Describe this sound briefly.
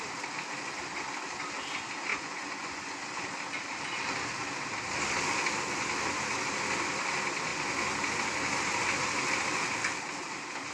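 Diesel engines of recovery trucks running, swelling louder and easing off several times.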